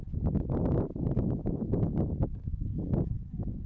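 Wind rumbling on the microphone, with irregular footsteps on a dirt field path.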